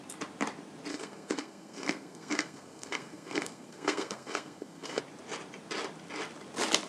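Someone chewing thick ridged double-crunch crisps in their mouth: faint, dry crunches about twice a second, described as very crunchy.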